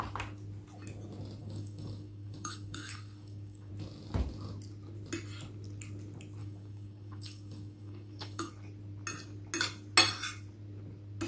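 Cutlery clinking and scraping against dishes during a meal: scattered short, sharp clicks, with the loudest cluster about three-quarters through, over a steady low hum.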